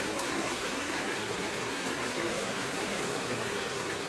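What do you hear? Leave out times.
Strong rain beating on a metal roof.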